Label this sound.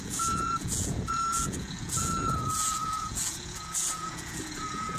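reversing alarm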